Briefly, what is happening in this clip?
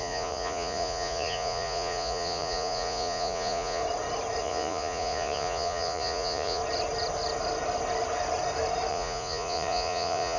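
Steady, pulsing chorus of insects.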